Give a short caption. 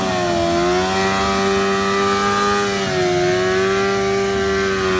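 Car engine revving hard during a burnout.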